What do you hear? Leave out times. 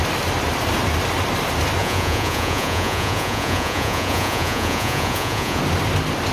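Heavy rain falling.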